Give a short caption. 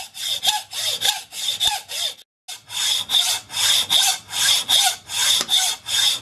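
Hand hacksaw cutting through a solid cast-iron block held in a bench vise.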